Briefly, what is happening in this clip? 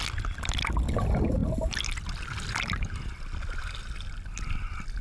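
Water splashing as the camera breaks the surface.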